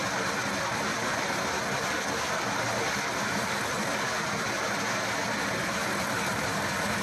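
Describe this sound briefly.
Compact track loader's diesel engine running steadily while its hydraulics drive a large hole-saw manhole cutter through asphalt.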